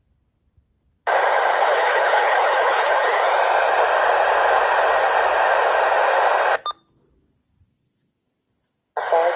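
Uniden Bearcat BC125AT scanner's speaker giving a steady static hiss for about five seconds as it stops on an AM airband frequency, cut off by a click. Near the end, a radio voice from an air-traffic broadcast comes through the speaker.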